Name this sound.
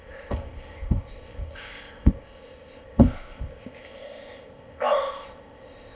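play fight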